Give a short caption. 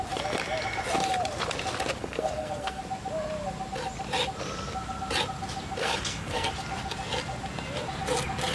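Banana flower core being grated by hand on the serrated edge of a boti blade: a quick, uneven run of short scraping strokes. Behind it chickens and other birds call, one giving a fast pulsing call over and over.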